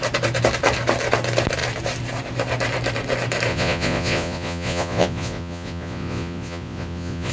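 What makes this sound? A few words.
shaving brush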